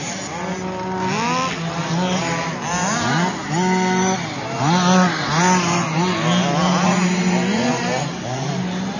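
Several petrol RC Baja buggies' small two-stroke engines racing. They rev up and back down over and over at different pitches that overlap one another.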